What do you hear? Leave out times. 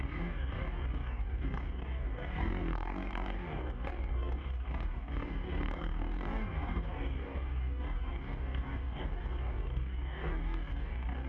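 Dirt bike engine revving up and down as the bike is ridden over a rough trail, heard from a camera mounted on the bike. Frequent knocks and rattles from the bumps run through it.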